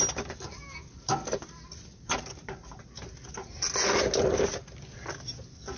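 Sharp clicks and knocks of metal parts being handled under the vehicle, three of them in the first two and a half seconds, as the oil cooler is pulled free of its mount. About four seconds in comes a louder scraping rustle lasting under a second.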